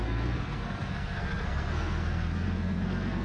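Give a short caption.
Off-road 4x4 vehicle's engine running steadily at low revs.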